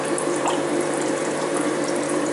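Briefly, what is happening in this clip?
Aquarium filter water running and trickling steadily, over a low steady hum, with small bubbly ticks here and there.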